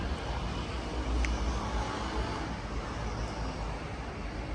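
Outdoor street ambience in a town centre: a steady low rumble under an even hiss, with a brief light tick about one and a half seconds in.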